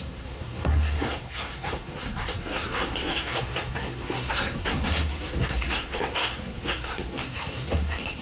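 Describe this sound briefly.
Close-miked eating: chewing and wet mouth sounds of fried rice, with a spoon scraping and clicking against a plastic plate. Many short irregular clicks throughout, a few louder ones.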